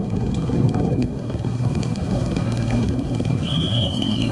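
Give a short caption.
A small engine running steadily, most likely the team's portable fire pump idling at the base. It hums low and even.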